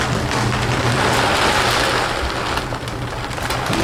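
Uncooked rice grains pouring from a metal scoop into a plastic bag, making a dense pattering hiss of many small grain ticks that eases a little about three seconds in.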